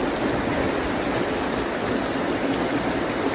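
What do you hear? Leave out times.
Flowing river water: a steady, even rush of current.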